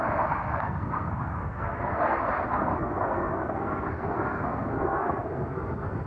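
Jet noise of an F-16 Fighting Falcon's single turbofan engine as the fighter flies its display pass: a loud, steady rushing sound that swells slightly and then eases.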